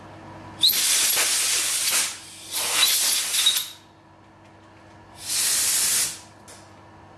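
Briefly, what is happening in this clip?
Compressed-air blow gun blowing chips out of freshly tapped holes.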